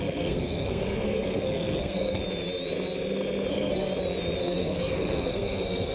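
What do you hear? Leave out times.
DJI F550 hexacopter's six electric motors and propellers whining loud and steady, the pitch wavering up and down constantly. Heavy wind rush on the onboard microphone underneath.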